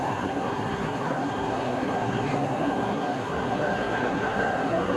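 GM crew-cab hi-rail maintenance-of-way pickup travelling along the rails, its engine and steel guide wheels on the track making a steady running noise.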